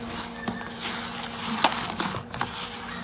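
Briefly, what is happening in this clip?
Hands pressing into and kneading a tub of thick green slime, making a run of small crackles and pops.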